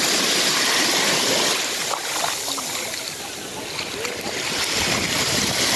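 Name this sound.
ocean waves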